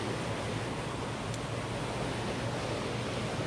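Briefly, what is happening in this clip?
Turbulent tailwater rushing along a concrete dam wall, churned up by the discharge of running hydroelectric generators: a steady, even rush with a low hum underneath.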